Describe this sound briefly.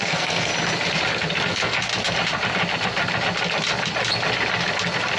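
Electric anchor windlass running, paying out anchor chain, with a steady motor hum and many sharp clicks of chain links passing over the gypsy.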